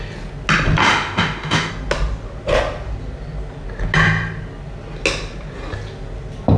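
A serving utensil knocking and scraping against an aluminium cooking pot as cooked rice is scooped out onto a plate. About ten sharp, irregular clanks, with a close pair near the end.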